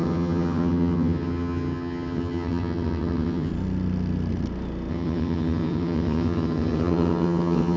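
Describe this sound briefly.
Yamaha XT1200Z Super Tenere's parallel-twin engine on the move, its pitch climbing under throttle and dropping back again and again through the bends, over steady wind rush.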